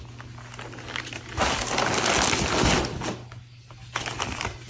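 Clear plastic packaging crinkling and rustling as it is handled, loudest for a couple of seconds in the middle, with a few light clicks near the end.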